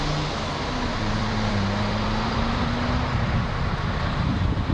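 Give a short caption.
Steady vehicle engine and road noise heard from inside a car driving slowly.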